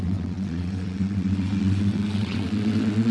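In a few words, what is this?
race car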